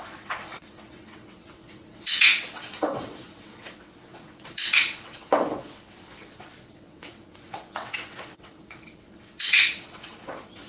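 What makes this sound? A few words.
clicker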